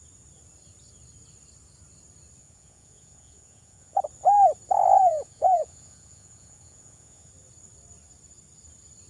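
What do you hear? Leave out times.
Spotted dove cooing.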